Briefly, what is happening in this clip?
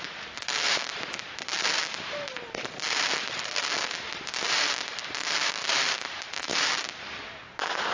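Aerial fireworks bursting overhead in a dense, rapid crackling and popping.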